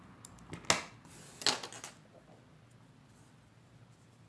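Small scissors being handled just after snipping the yarn: a few sharp clicks in the first two seconds, the loudest about a second in.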